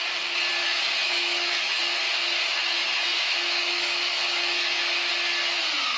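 Electric hammer drill boring into a ceramic-tiled wall, its motor running at a steady whine. About five and a half seconds in, the trigger is released and the motor spins down.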